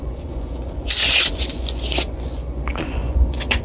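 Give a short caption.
Hands-on work noises.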